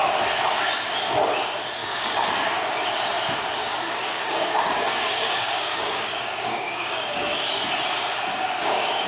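Several electric 1/10-scale RC stadium trucks racing on a dirt track: a steady mix of high-pitched motor and drivetrain whine that rises and falls as they accelerate and brake, with tyres scrabbling on the dirt.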